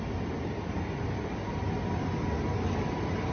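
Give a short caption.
Koleje Dolnośląskie Newag Impuls 45WE electric multiple unit running close by.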